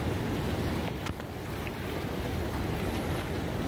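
Steady rushing of fast river rapids, an even wash of water noise with no break.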